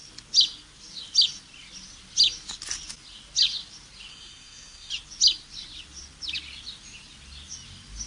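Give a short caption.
A small bird chirping repeatedly over faint outdoor background noise.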